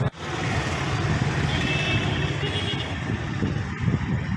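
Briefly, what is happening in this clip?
Outdoor street ambience.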